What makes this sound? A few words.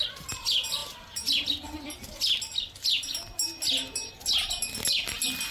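bird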